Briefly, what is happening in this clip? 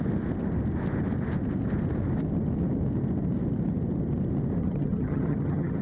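Ultralight trike's engine and pusher propeller running steadily, with wind rush on the microphone, through landing and the rollout on grass.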